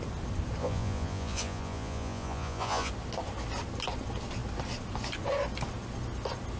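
A person eating noodle soup: about ten short, scattered mouth clicks and smacks from chewing, with no slurp, over a low steady hum.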